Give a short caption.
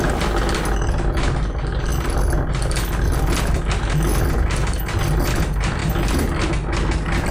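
Hand-cranked Thorne IC three-frame tangential honey extractor spinning its frame cage, the gearing whirring with a fast, even run of fine clicks as honey is flung from the comb.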